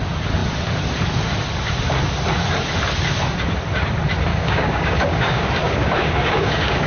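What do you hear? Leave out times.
Saddle-tank steam locomotive hauling a rake of Merry-Go-Round coal hopper wagons past.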